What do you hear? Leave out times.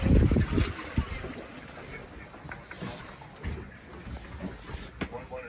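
Wind buffeting the microphone over water rushing past a sailboat's hull, in strong low gusts.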